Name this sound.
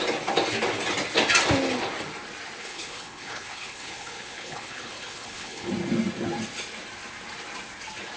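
dishes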